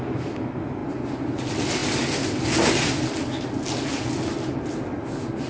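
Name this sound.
cloth rustling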